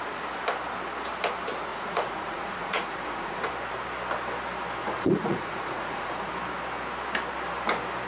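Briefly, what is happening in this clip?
Two cats wrestling on a hardwood floor.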